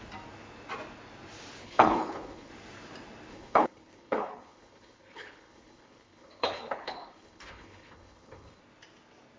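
Glass tumblers being set down on a countertop: a series of short clinks and knocks, the loudest about two seconds in with a brief ring.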